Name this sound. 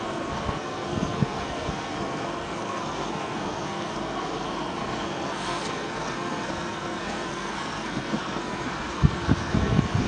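car engine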